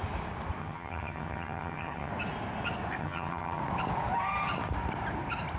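Mute swan giving one short nasal honk about four and a half seconds in, with faint high chirps scattered in the background.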